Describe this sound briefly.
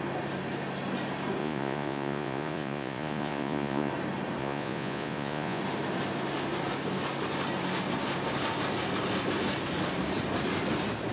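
Freight cars of a long train rolling past close by: steel wheels on the rail making a steady, loud rumble with clickety-clack.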